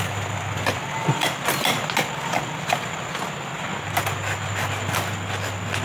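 Scattered sharp snaps and crackles of dry bamboo stems and leaf litter as a young bamboo shoot is worked free at the base of a clump. The cracks come irregularly, about nine of them, and the loudest is about one and a half seconds in.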